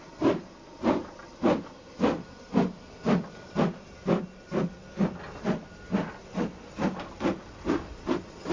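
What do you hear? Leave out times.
Ivatt Class 2MT 2-6-0 steam locomotive No. 46512 gives a short whistle.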